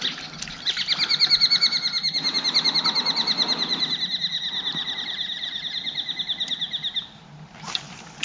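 A bird's long, rapid trill of evenly pulsed high notes, held for about six seconds and slowly fading. There are a few light knocks before and after it.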